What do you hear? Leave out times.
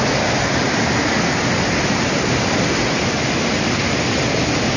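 Rain-swollen river torrent at a waterfall, muddy floodwater rushing past in a steady, loud, dense rush.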